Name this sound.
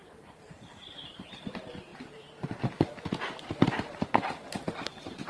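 horse hooves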